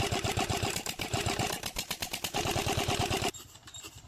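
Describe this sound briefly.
Old Petter single-cylinder diesel engine being cold-started with a flame held at its air intake.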